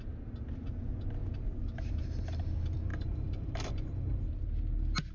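Steady low engine and road rumble heard from inside a moving car's cabin, swelling slightly as it drives, with a few light clicks and one sharp click near the end.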